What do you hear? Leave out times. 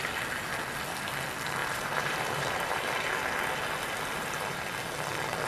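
A thin jet of water squirting from a two-stroke exhaust-duct test piece and splashing onto gravel in a steady patter.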